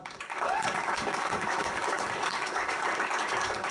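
Audience applauding: many hands clapping at once, starting about half a second in and keeping up at an even level.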